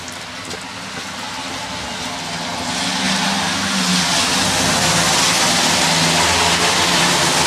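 A car approaching on a wet street: the hiss of tyres on wet asphalt and a low engine hum grow louder from about two and a half seconds in, over steady rain.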